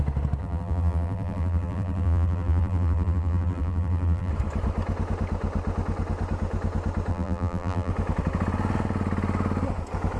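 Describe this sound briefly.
Yamaha XT 660Z Ténéré's single-cylinder engine running steadily under way.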